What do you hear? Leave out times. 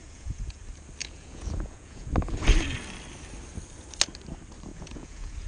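Spinning reel being slowly cranked to drag a jig along the bottom.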